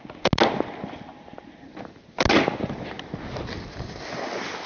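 Shotgun blasts at flying ducks: a sharp double report about half a second in, then a single shot about two seconds later.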